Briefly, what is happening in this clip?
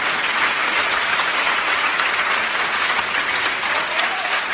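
Audience applauding steadily.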